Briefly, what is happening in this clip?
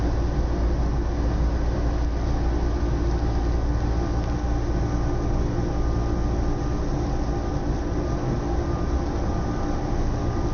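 Orlyval's VAL 206 rubber-tyred automated light metro running at speed, heard from inside the car.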